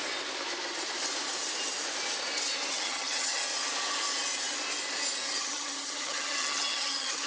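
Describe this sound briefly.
Double-stack intermodal container freight train rolling past: steady noise of steel wheels running on the rails.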